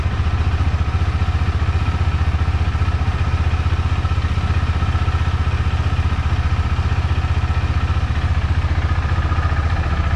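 KTM 390 Adventure's single-cylinder engine idling steadily in neutral, a fast even low pulsing, as it warms up after starting.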